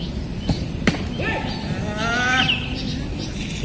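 Football training at a distance: two sharp ball kicks about a second in, then a voice calling out at length across the pitch.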